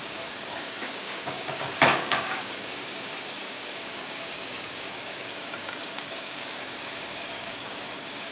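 A metal steamer lid coming off the cookware with a couple of sharp clanks about one and a half seconds in, then a few faint clicks, over a steady hiss.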